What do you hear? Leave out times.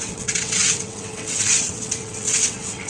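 Kitchen knife scraping and peeling the papery outer skin and layers off a whole onion.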